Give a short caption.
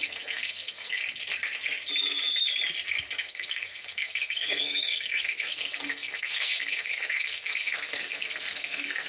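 Shapla (water lily stem) fritters in rice-flour batter sizzling steadily as they fry in oil in a karahi.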